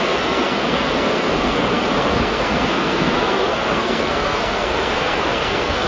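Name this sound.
rushing water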